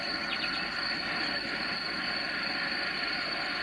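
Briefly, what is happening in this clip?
Crickets trilling in one steady, high, continuous tone, with scattered short chirps over it.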